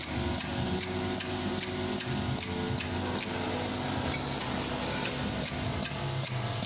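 Vibratory bowl feeders and linear feed chutes running with a steady electric hum, over which come regular sharp clicks, about three a second.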